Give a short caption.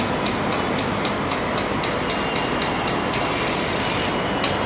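A rain gun sprinkler running: a steady hiss of the water jet and spray, with a fast, even ticking from the gun.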